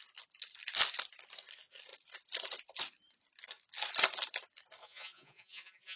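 Pokémon card booster pack's foil wrapper being torn open and crinkled by hand, with two louder rips, one about half a second in and one about three and a half seconds in.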